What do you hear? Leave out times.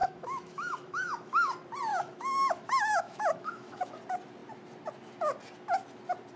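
Several young Labrador retriever puppies whining in many short, high cries that rise and fall in pitch, often overlapping.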